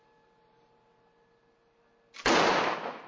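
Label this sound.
revolver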